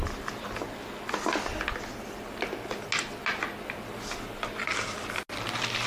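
Scattered light plastic clicks and knocks as a D-shaped side handle is handled and fitted onto a rotary polisher. Near the end there is a soft rustle of a small plastic parts bag.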